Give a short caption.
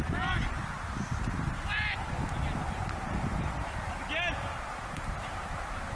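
Distant, wordless shouted calls from people around a soccer field.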